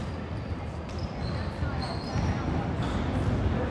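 Basketball bouncing a few times on a hardwood gym floor, with a few short, faint high squeaks from sneakers on the court, over the low din of a large gym.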